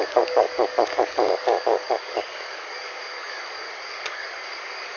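A rapid series of pulsed animal calls, about six or seven a second, that dies away a little under halfway through, over a steady high-pitched whine and a few faint short chirps.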